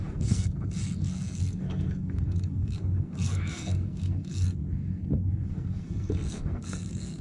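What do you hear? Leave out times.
Fishing reel under load from a large hooked fish, ratcheting and whirring in short spells again and again as the gears and drag work, over a low steady rumble.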